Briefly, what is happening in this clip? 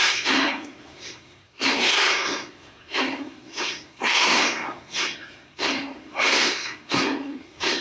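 Hard, rhythmic breathing of people swinging kettlebells.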